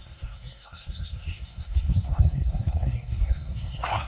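Outdoor ambience of birds calling, with short chirps and a few brief curved calls, over a steady high-pitched insect drone. A low rumble sets in about a second in.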